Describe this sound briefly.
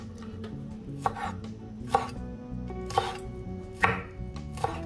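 Santoku-style kitchen knife slicing green onion tops on a bamboo cutting board.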